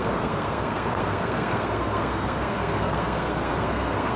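Steel blade being rubbed back and forth on a sharpening stone: a steady scraping hiss with a few faint clicks.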